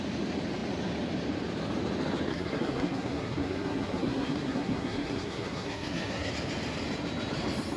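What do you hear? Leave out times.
Freight cars of a mixed freight train rolling past close by at speed.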